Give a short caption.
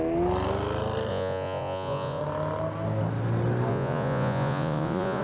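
Lamborghini Aventador V12 accelerating hard away.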